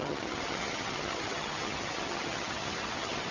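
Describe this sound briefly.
Steady rush of a waterfall and stream.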